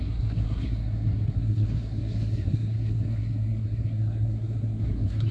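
A small engine running steadily with a low, even drone, with faint wet clicks and trickles of water over it.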